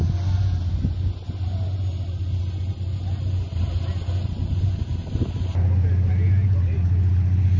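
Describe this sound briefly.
A steady low engine hum with people talking in the background.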